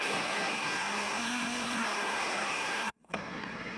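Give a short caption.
A router spindle on a DIY CNC router runs at high speed with a steady whine while spotting hole locations in an aluminium plate.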